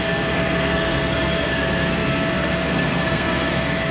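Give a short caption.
Helicopter's turbine engine and rotor running steadily in flight: an even rumble with a steady high whine held over it.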